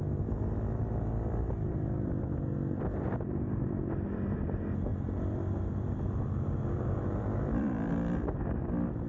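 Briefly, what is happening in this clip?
KTM 690 SMC-R's single-cylinder engine heard onboard on the move, its revs rising and falling as the rider accelerates, shifts and rolls off.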